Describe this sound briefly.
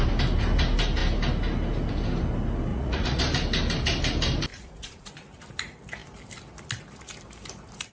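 Rapid scratching and scrabbling of a cat's claws against a wall-mounted air conditioner and the wall below it, over a low rumble.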